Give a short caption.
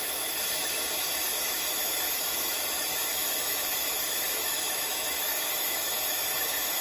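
Brazing torch flame hissing steadily while a copper joint on a refrigeration solenoid valve is brazed.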